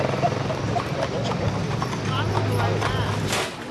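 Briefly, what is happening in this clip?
Small step-through motorcycle engines running at idle, with people talking around them.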